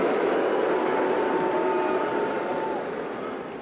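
Large arena crowd applauding and cheering, dying away over the last second or so.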